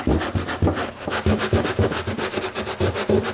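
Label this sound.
paint scraper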